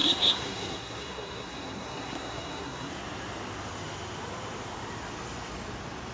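Steady city road traffic: cars, buses and trucks running past on a multi-lane road, with a low engine hum in the first few seconds. Two short high beeps sound just after the start.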